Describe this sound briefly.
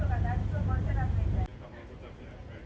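Steady low rumble of the Santorini Palace high-speed ferry's engines.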